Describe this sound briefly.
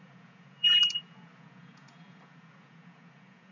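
Computer mouse clicking faintly a few times over a low steady hum.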